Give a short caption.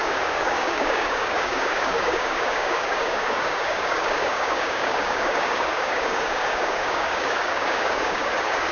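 Creek water flowing: a steady, even rush and babble of water that never lets up.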